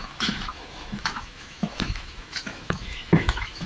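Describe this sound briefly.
Scattered footsteps and knocks on loose debris and broken clay roof tiles.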